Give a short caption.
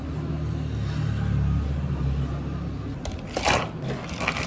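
Milk pouring from a carton into a plastic cup.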